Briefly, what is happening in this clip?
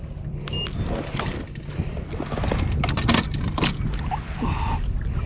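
Knocks, rattles and scrapes of gear being handled aboard a fishing kayak, over a steady low hum.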